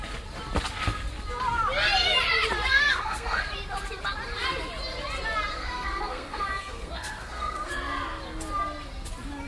soundmap: köln/ nrw
rollender ball, kinderstimmen, mittags am kindergarten - karl korn strasse
project: social ambiences/ listen to the people - in & outdoor nearfield recordings
karl-korn str, 1 June 2008, 09:00